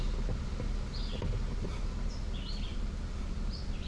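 Steady low engine rumble, with short high bird chirps over it and a sharp click about one and a half seconds in.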